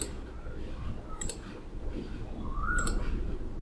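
A few faint computer mouse clicks over low room noise.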